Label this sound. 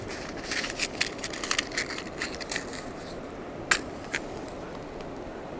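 match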